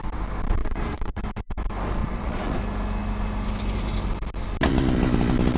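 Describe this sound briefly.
Two-stroke chainsaw idling.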